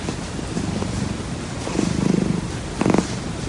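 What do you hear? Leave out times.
Domestic cat purring softly while being stroked, the purr swelling and fading a few times.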